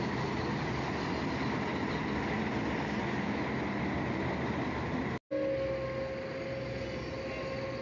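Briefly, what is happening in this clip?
Diesel engine of a double-decker coach running close by.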